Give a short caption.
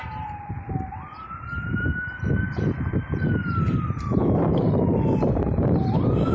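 Fire engine siren on a wail: the pitch jumps up quickly.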